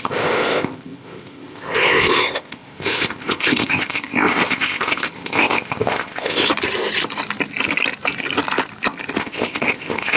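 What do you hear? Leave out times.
Close-miked wet chewing of spoonfuls of rice, pork belly and kimchi, with slurps of kimchi stew broth. The sound is a dense run of irregular smacks and clicks.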